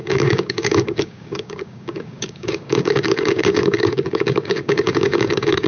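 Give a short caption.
Steel lock pick scratching and clicking against the pin stack inside a brass Sargent padlock's cylinder, with a tension wrench in the keyway.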